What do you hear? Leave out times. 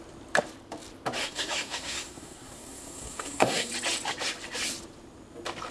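Laundry being scrubbed by hand in a tub of water: irregular rubbing and scraping of wet cloth with trickling water.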